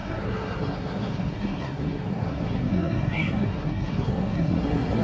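Steady low background rumble, with a brief faint high chirp about three seconds in.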